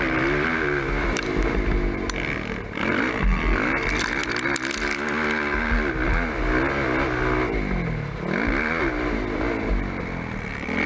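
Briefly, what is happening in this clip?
Sport quad engine heard onboard, revving up and falling off again and again as the rider accelerates and shifts through the track's turns and bumps, with a few sharp knocks and some clatter from the chassis over rough ground.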